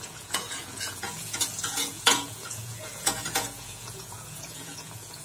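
Wheat-flour appams frying in hot oil in a kadai, a soft steady sizzle. Several sharp clinks in the first few seconds come from a steel slotted skimmer knocking against the pan as the appams are turned and lifted out once both sides are cooked.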